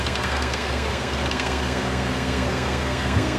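A roulette ball clicking faintly as it bounces among the frets of a spinning wheel, with light clicks at the start and again about one and a half seconds in, over a steady low hum.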